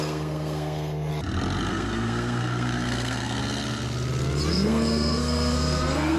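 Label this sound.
engines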